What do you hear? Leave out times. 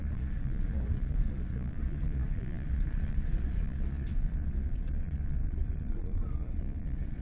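Steady loud rumble and running noise of a high-speed train travelling at speed, heard from inside the carriage.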